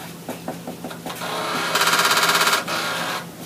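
Commodore floppy disk drive trying to initialize a disk: the drive runs up and the head rattles in a rapid, even burst of about fifteen knocks a second, lasting under a second, then stops. The rattle belongs to a drive that keeps failing to read the disk and is retrying the initialize.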